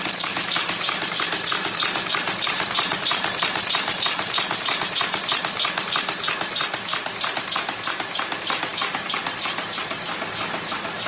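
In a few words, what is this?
folding machine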